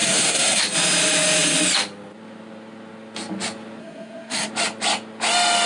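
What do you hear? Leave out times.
Cordless drill/driver running into a wooden board.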